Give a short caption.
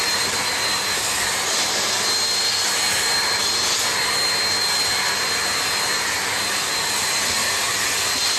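Bosch BGS21X320 bagless canister vacuum cleaner running steadily, its hose nozzle drawn over the surface of a rubber fitness ball: an even rushing hiss of suction with a faint high whine.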